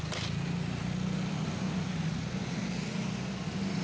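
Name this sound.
motor scooter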